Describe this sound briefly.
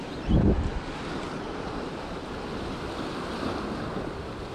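Sea surf washing against a rocky shore, with wind buffeting the microphone.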